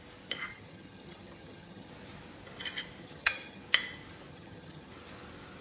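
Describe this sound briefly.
Steel spoon clinking against a ceramic plate while stirring ground spice powder together: about six sharp, irregularly spaced clinks with a brief ring.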